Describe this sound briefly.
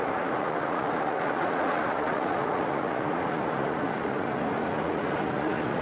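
Class 47 diesel locomotive hauling a loaded granite train past: its engine under power and the wagons' wheels rumbling over the rails.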